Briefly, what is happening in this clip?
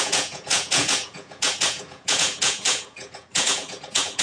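Manual typewriter typed hunt-and-peck with two index fingers.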